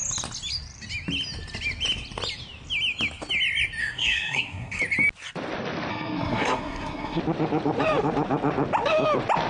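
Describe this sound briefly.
Frog calling.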